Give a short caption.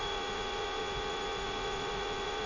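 Steady electrical hum and whine on a light aircraft's intercom and radio audio feed.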